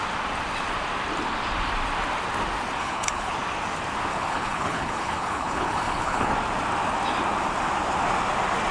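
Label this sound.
ambient noise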